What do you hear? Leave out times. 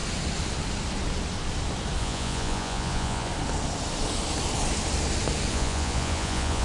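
Rain and city traffic on wet streets: a steady hiss of rainfall and tyres over a low traffic rumble.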